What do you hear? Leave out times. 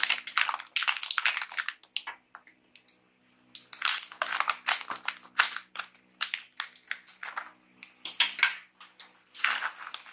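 Plastic snack pack of mixed nuts crinkling in repeated bursts as it is handled and opened.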